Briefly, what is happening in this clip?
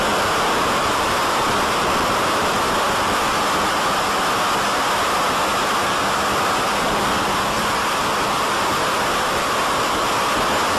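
Steady loud rushing hiss of airflow over the onboard FPV microphone of a BTE Delta Vortex flying wing in flight, with a faint electric motor tone drifting slowly up and down in pitch.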